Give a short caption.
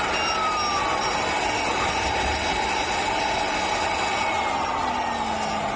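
Servonaut SM7 sound module in a 1/14 Tamiya scale truck playing a diesel truck engine through its speaker, the engine pitch rising and falling as the truck drives.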